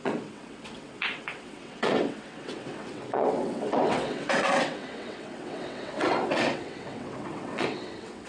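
Pool balls clacking on an English pool table: a cue strike on the cue ball, then a string of about a dozen sharp knocks of balls against each other and the cushions, spread over several seconds.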